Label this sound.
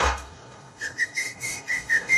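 whistling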